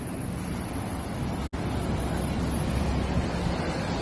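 Wind buffeting a phone microphone outdoors, a steady low rushing noise mixed with street traffic, slowly growing louder; the sound cuts out for an instant about a second in.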